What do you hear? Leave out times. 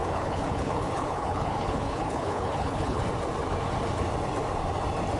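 Passenger express train hauled by a WAP-4 electric locomotive passing close at speed without stopping. Its coaches go by in a steady, loud rush, with the wheels clattering over the rail joints.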